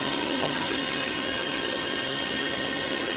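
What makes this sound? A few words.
floppy drive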